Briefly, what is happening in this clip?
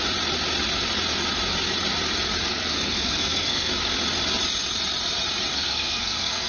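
Homemade band sawmill running steadily, a continuous machine drone with a strong high hiss.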